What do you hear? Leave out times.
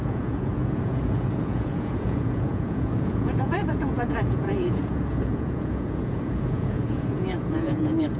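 Car cabin road noise while driving: the engine and tyres give a steady low rumble, heard from inside the car.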